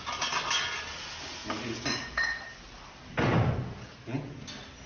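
Sharp metallic clinks and knocks from the gym equipment around a heavily loaded barbell in a bench rack, some with a brief ringing, as a lifter settles onto the bench; a louder, low, short thud about three and a half seconds in as he lies back.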